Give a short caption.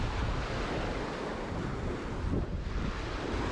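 Surf breaking and washing up on a sandy beach in repeated surges.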